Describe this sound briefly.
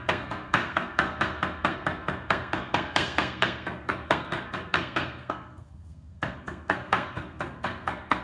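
Cleaver chopping raw pork into mince on a wooden chopping board.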